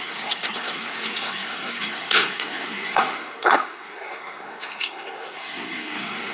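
Dry chilli flakes sprinkled onto raw chicken wings: a scatter of faint light ticks, then a few sharper clicks about two to three and a half seconds in.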